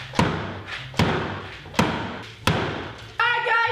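Four sharp thumps about a second apart from a sealed jar of peanuts being struck while someone struggles to get it open.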